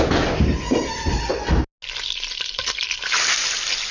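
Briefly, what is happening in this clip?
Footsteps and a few knocks as someone walks off.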